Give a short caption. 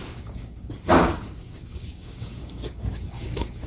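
Handling noises.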